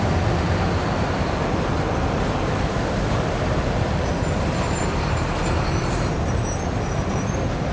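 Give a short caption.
Steady city road traffic: cars and buses running past, with engine rumble and tyre noise.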